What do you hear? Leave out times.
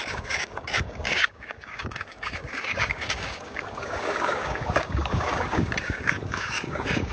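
Metal hand trowel digging and scraping into wet, rocky gravel, with a run of irregular scrapes and knocks against stones.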